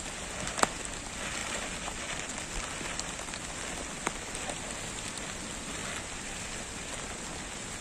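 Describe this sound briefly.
Rain falling steadily in a forest.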